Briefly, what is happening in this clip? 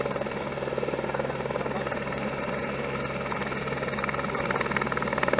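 Firefighting helicopter hovering low over the river with its water bucket slung beneath, filling the bucket. Its rotor beats steadily and rapidly throughout.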